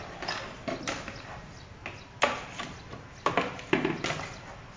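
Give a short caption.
Irregular knocks and clatters of objects being handled and set down, about a dozen sharp strikes spread unevenly with quieter rustling between.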